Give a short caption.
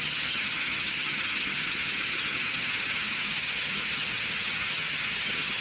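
Marley cooling tower fan running steadily after a gearbox repair and oil refill: a loud, even rush of air with a faint low hum under it, running smoothly.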